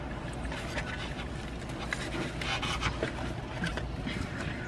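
Steady low hum of a car cabin with the engine running, with soft chewing and breathing noises close by, thickest about halfway through.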